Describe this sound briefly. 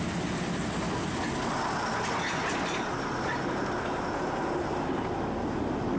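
Andrew Barclay 0-4-0 diesel shunter hauling two goods wagons slowly past. Its engine note fades as the loco goes by, leaving the rumble of the wagon wheels on the track.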